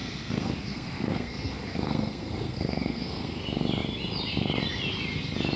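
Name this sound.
cat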